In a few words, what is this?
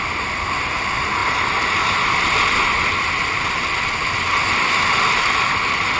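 river rapids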